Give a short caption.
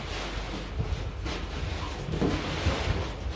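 Rustling and low bumping from a cardboard box being rummaged through, in an irregular stream of noise with a few louder bursts.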